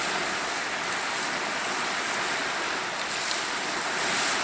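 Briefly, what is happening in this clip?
Small wind-driven waves breaking and washing up a sandy shore, with wind blowing across the microphone.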